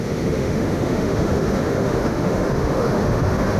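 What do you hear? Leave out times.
Ocean surf breaking and washing up the beach, a steady loud rush, with wind buffeting the microphone.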